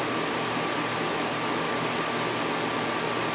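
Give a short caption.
Steady low hum under an even hiss: room air conditioning running.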